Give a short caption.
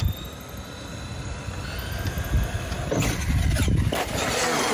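Traxxas Revo 2.0 electric RC truck driving on asphalt: its electric motor whines up and down in pitch as it speeds up and slows.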